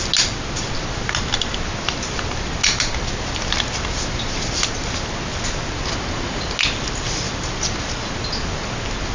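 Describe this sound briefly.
Light clicks and scrapes of a small metal hand tool working on small pressed-metal toy parts.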